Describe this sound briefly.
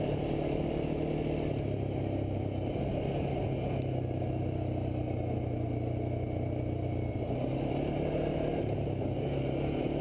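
ATV engine running under way on a gravel trail, its pitch shifting up and down several times as the throttle and speed change, over a constant low rumble.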